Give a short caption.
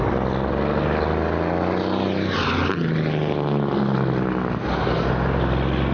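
Classic Scania and DAF truck tractor units with loud exhaust pipes driving past one after another.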